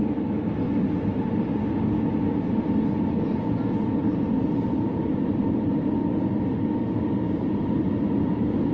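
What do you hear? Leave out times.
Metro train running, heard from inside the passenger car: a steady rumble with a thin, steady whine over it.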